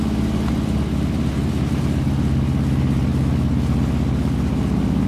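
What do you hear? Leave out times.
Harley-Davidson V-twin motorcycle engine running steadily at low revs.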